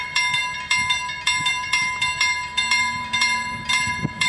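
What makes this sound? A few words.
crossing bell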